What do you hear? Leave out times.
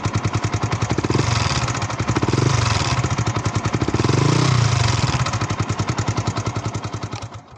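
Yamaha Sniper 150 single-cylinder four-stroke engine running with a loud, rapid clatter from the valve train, 'like a jackhammer'. A sign of far too much exhaust valve clearance.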